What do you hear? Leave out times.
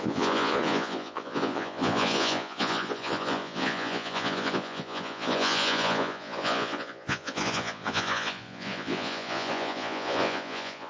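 Crinkling and tearing of plastic wrap and cardboard as a sealed box of trading cards is opened and its packs are taken out and handled: irregular rustles and crackles with several louder bursts.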